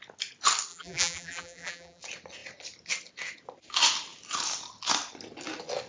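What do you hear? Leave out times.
Close-up eating sounds: chewing mouthfuls of chana-chole curry and rice.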